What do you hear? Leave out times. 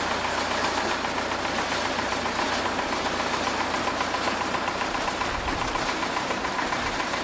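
A motor running steadily with an even, unbroken hum and no distinct knocks or changes in speed.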